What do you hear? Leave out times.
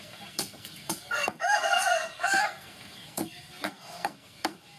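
Cleaver chopping ginger on a wooden chopping block.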